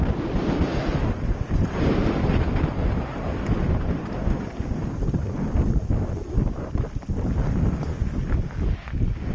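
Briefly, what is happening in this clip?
Wind buffeting the microphone of a camera riding on a downhill mountain bike, mixed with tyre rumble and rattling over a concrete and gravel track.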